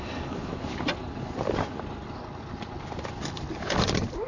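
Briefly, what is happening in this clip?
Honda outboard motor running steadily at low trolling speed, with a few sharp knocks of gear being handled on the aluminium boat.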